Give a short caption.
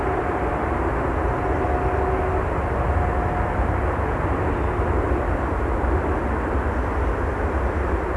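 Jet airliner engine noise.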